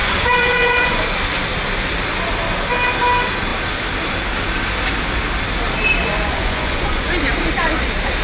彰武路, Yangpu District - in the Street
University nearby streets, And from the sound of the crowd, Traffic Sound, Binaural recording, Zoom H6+ Soundman OKM II
Yangpu, Shanghai, China, 21 November 2013, 17:13